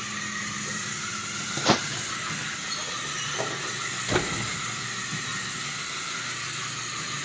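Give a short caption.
Toy RC Ford Bronco's small electric motor and gears whirring steadily as it drives along the carpet.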